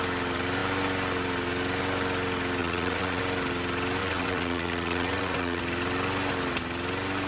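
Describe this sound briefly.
Tecumseh 6.5 HP OHV single-cylinder mower engine running fast.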